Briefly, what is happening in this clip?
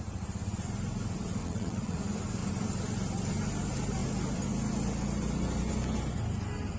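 Busy street traffic heard from a moving vehicle: a steady engine and road rumble.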